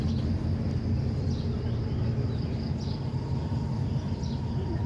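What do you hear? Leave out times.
Outdoor background sound: a steady low rumble.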